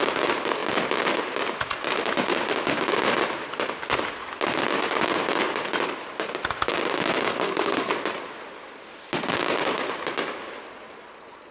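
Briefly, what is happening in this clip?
Aerial fireworks display.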